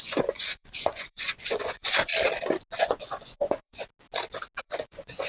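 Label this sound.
scissors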